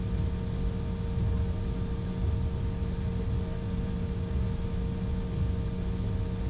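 Cabin noise of an Embraer 195 taxiing, its GE CF34 turbofans running at low power: a steady low rumble with a constant hum of several tones.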